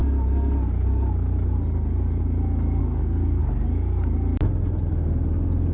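Motorcycle engine running under load as the bike pulls up a steep track, buried in a heavy, steady low rumble. A sharp click with a momentary dropout about four and a half seconds in.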